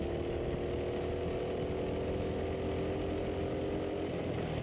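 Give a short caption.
Go-kart engine running hard on board, its pitch dropping as the throttle is lifted for the corners and climbing again on acceleration, several times over.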